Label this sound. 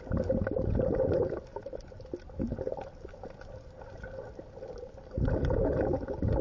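water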